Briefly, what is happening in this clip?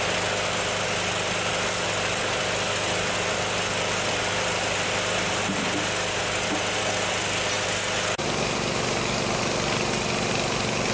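An engine running steadily.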